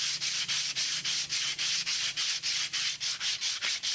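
Sandpaper being rubbed by hand over primer on a steel rear axle housing in quick back-and-forth strokes, about four a second, a steady rhythmic scratching. The sanding knocks the primer flat while leaving it filling the rust pits.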